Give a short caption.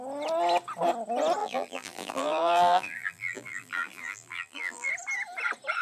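A flock of backyard chickens clucking and calling.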